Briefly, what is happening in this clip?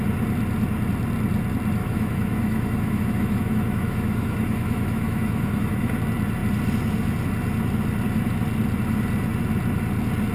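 Fire engine's engine running steadily at the scene, heard from inside the cab.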